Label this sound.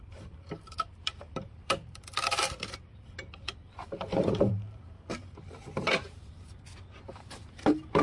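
knocking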